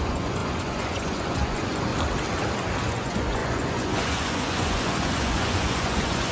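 Rushing water of a fast-flowing flooded river, a steady noise that grows brighter about four seconds in.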